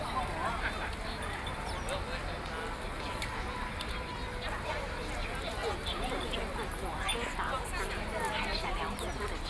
Sun Yat-Sen Memorial Hall, Taipei - in the square
台北市信義區仁愛路4段505號國父紀念館西側門廣場停車場, 4 November 2012, 16:14